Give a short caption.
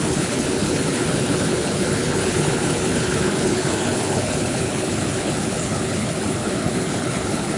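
Rice milling machine running steadily with grain pouring through it and out of its chute, an even loud hum and hiss. This is the first milling pass of steamed 1509 basmati rice.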